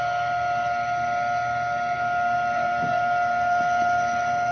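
Small electric impeller water pump running with a steady high-pitched whine as it pumps ballast water out of a water bladder.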